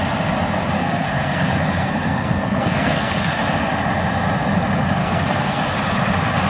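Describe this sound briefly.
Yanmar YH850 combine harvester running steadily as it drives through standing rice, cutting and threshing, its engine and machinery a continuous even noise.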